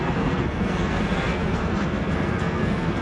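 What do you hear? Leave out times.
Freight train of container wagons rolling past, a steady rolling noise of wheels on rail with occasional clicks as the wheels cross rail joints.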